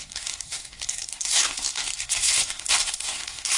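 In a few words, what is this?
plastic wrapper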